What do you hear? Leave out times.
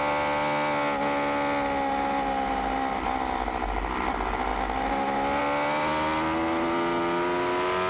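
2016 Aprilia Tuono V4 1100 Factory's V4 engine at full track pace, heard from on board, breathing through a baffled Austin Racing GP1R slip-on can. The engine note rises and falls with the throttle, with short breaks at gear changes and two stretches where it drops lower while slowing for corners.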